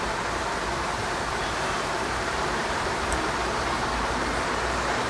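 Steady outdoor background noise: a low rumble under an even hiss, with a faint steady hum coming in about four seconds in.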